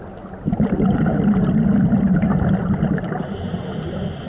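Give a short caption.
Scuba diver's own breathing through a regulator.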